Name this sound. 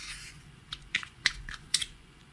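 slime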